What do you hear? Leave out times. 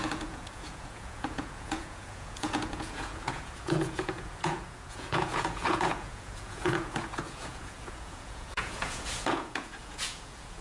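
Copper tubing knocking, tapping and scraping against a plastic bucket as a coil is worked into it and out through a hole near the bottom. The taps are scattered and irregular, over a steady low hum.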